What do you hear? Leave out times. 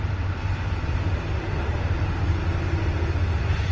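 Hitachi Zaxis 200 hydraulic excavator's diesel engine running steadily, a low hum, while the machine works its boom and bucket.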